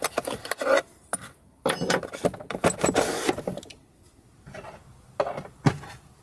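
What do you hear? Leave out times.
Stacked stainless steel sierra cups being handled and set down on a wooden tabletop: irregular metal clinks and clatter, with stretches of rubbing.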